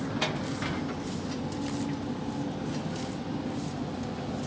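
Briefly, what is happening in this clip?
Sany hydraulic excavator running steadily, its diesel engine and hydraulics giving a constant hum with a steady whine.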